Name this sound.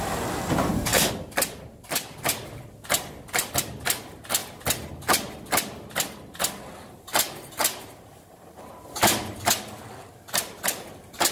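nail gun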